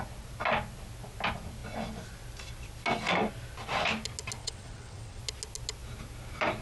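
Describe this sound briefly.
Poplar and alder wood strips being handled on a table saw's table: irregular knocks, clacks and scrapes as the strips are slid, set down and knocked together, with a few quick rattling clatters.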